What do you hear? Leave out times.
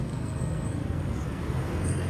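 Road traffic at a junction: a steady rumble of car and motorcycle engines and tyres.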